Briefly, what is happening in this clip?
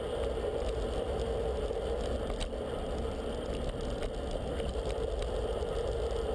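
Road bike riding fast beside car traffic: a steady rush of wind and road noise on the bike-mounted camera's microphone.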